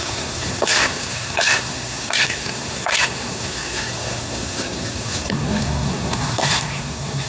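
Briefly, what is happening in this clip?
Chicken and shredded ginger sizzling faintly in a wok, with a metal spatula scraping and knocking against the pan several times while stirring.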